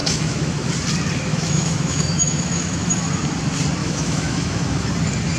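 Steady low rumble of outdoor background noise, with a faint thin high whistle lasting about a second and a half near the middle.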